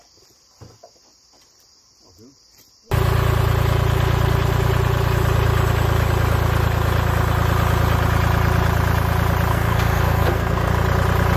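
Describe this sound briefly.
A Kubota compact tractor's diesel engine running steadily and loudly, working a front loader.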